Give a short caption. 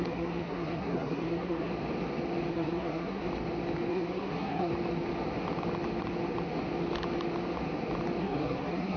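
Airbus A320 jet engines at taxi power heard from inside the cabin: a steady hum and rush.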